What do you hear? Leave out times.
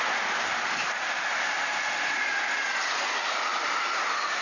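Freight train hauled by a DB Class 152 electric locomotive passing close by: a steady rumble and clatter of wagon wheels over the rail joints, with a wavering high squeal from the wheels coming and going.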